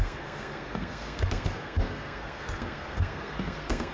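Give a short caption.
Computer keyboard and mouse clicking: a string of single, irregularly spaced clicks, faint, as text is edited and pasted into a code editor.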